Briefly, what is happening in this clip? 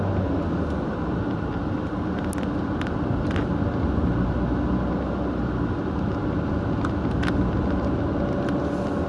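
Car driving, heard from inside the cabin: a steady rumble of engine and road noise, with a few faint clicks here and there.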